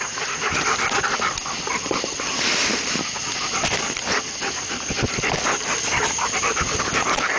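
Two German Shepherds panting and scuffling in rough play, with frequent sharp clicks and knocks from the jostled camera.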